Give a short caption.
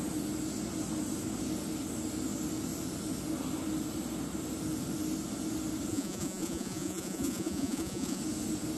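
Steady motor drone with an airy hiss from running airbrush painting equipment, even and unchanging throughout.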